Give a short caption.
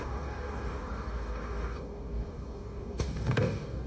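Semi-automatic spout pouch filling machine at work.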